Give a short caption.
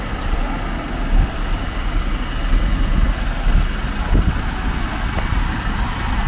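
City street ambience: road traffic passing, with engine noise over a steady low rumble and a few louder swells as vehicles go by.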